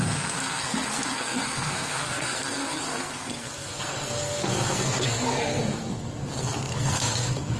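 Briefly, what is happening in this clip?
Raw potato sticks frying in hot oil in a stainless steel pot, a steady sizzle and bubbling.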